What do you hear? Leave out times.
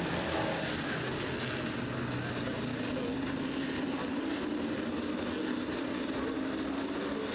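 A pack of short-track racing pickup trucks running at race speed, several engine notes overlapping and shifting in pitch as they lap the oval.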